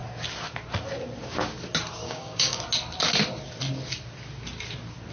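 Grey plastic toy handcuffs being handled and closed on a wrist: a scatter of sharp plastic clicks and rattles, thickest and loudest in the middle.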